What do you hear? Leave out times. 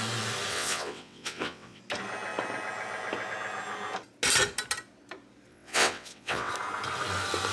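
Potatoes being forced through the grid blade of a stainless-steel lever french fry cutter.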